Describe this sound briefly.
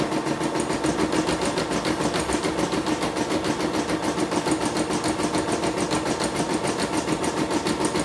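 CNY E960 computerised embroidery machine stitching a design, its needle running in a fast, even rhythm of rapid stitches.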